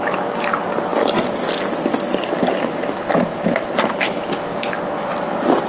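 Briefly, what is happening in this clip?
Close-miked chewing of a mouthful of Samyang spicy stir-fried ramen noodles, with many small wet mouth clicks and smacks.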